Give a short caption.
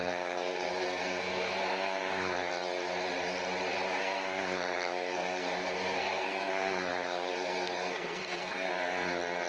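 A small car's engine running steadily.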